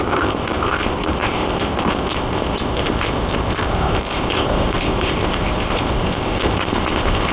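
Close-miked biting into and chewing a slice of homemade pizza, with many small crunches and clicks scattered throughout. The sharpest bites come about halfway through.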